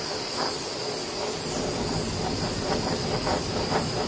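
Small handheld torch burning with a steady hiss, played over wet acrylic pour paint to warm it and bring up cells.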